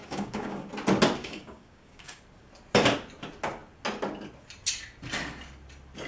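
Lego bricks being pulled off a model and set down on piles of loose bricks on a table: irregular plastic clicks and clatters, the sharpest right at the start and about two and a half seconds in.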